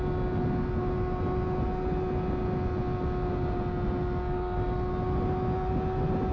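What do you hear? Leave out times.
Sportbike engine running at a steady, high drone while riding, over a constant rushing noise.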